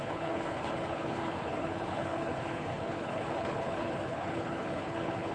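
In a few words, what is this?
machinery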